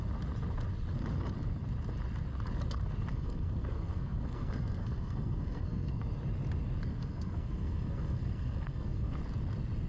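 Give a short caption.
A Fezzari Cascade Peak mountain bike riding a dirt trail at speed: steady wind rush on the microphone with tyre rumble and scattered clicks and rattles from the bike.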